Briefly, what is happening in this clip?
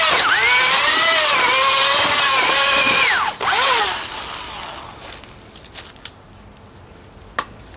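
Electric drill turning a homemade paddle mixer through mortar mix in a bucket, its motor whine wavering up and down in pitch as the load on the paddle changes.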